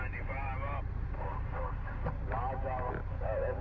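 A man's voice talking over a Cobra 29 LTD CB radio's speaker, in CB-channel chatter, with a steady low hum underneath.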